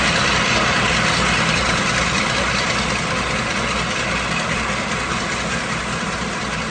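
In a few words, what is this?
locomotive engine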